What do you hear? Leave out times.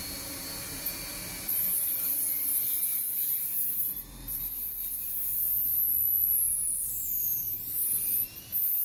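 Dremel rotary tool cutting through a metal ring. It runs as a high whine that dips and rises in pitch as the wheel bites into the metal, with a few short breaks.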